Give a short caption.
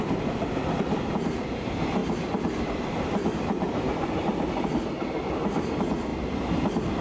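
JR Freight EF66 electric locomotive hauling a container freight train through a station without stopping.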